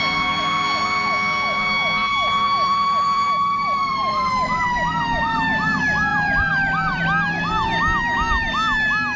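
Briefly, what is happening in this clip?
Several fire engine sirens sounding at once, rising and falling in slow overlapping glides.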